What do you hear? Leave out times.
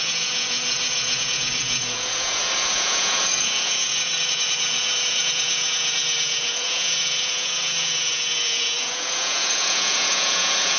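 Handheld power tool running at high speed and cutting, its steady whine wavering slightly in pitch.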